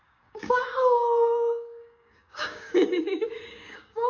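A toddler's voice: a long held squealing note starting about half a second in, then laughing in short bursts near the end.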